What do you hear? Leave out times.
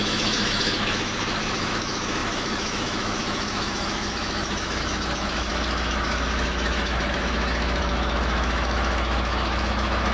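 Small portable generator engine running steadily at an even idle. The builder claims it runs on gas made from water in an electrolysis cell rather than on petrol.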